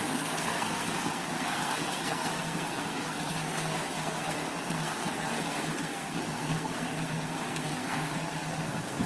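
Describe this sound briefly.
Volvo Penta 5.0 GL V8 sterndrive of a 2002 Glastron SX209 cuddy cabin boat running steadily at low speed, a low even drone.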